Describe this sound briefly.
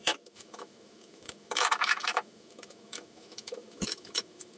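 Metal clicks and clinks from a valve spring compressor being worked on a Porsche M96 cylinder head, as the lever presses a valve spring down and small metal parts tap against each other.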